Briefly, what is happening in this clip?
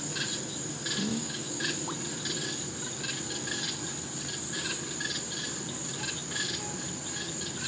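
Evening insect chorus: a steady high trill with quick, regularly repeated chirps.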